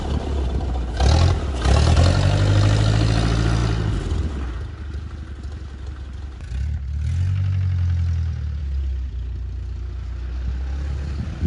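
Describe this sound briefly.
Original 1931 Ford Model A's four-cylinder flathead engine, running in a bare chassis as it drives past.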